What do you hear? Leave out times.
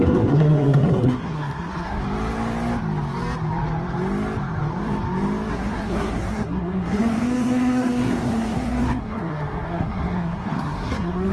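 Nissan S13 Silvia drift cars sliding, their engines revving up and down hard, bouncing and falling away, with squealing tyres. The sound changes abruptly a few times.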